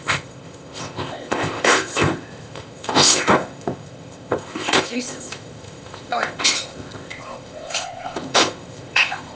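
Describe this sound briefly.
Clatter of kitchenware being handled: a lower cabinet opened, pans knocked about and a plastic cutting board set down on a gas stovetop, a run of sharp knocks and clanks.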